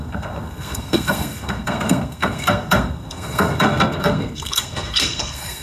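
Light, scattered clicks and knocks of small metal carburetor parts being handled and set down, with a sharper click about four and a half seconds in.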